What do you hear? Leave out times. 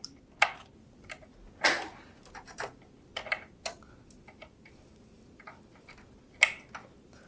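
PCIe power cables and their plastic connectors being handled and plugged into graphics cards: irregular clicks and taps with cable rustle, a few sharper clicks louder than the rest.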